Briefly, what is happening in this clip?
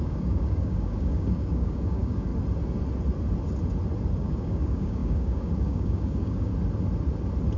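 Steady road and tyre rumble with engine noise, heard inside a car's cabin while driving.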